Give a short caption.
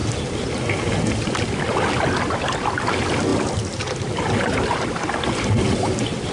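Paddling on a river.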